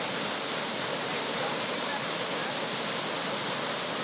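Flash-flood water rushing through rapids in a field, a steady, unbroken rush.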